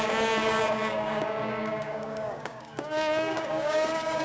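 A troupe of shaojiao, the long straight temple-procession horns with flower-shaped bells, blowing long held notes at several pitches at once. The notes bend and die away about three seconds in, and a new set of held notes starts straight after.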